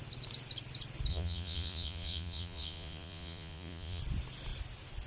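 An insect trilling in a fast, high-pitched pulsed trill. It starts about half a second in and breaks off briefly about four seconds in, over a low rumble.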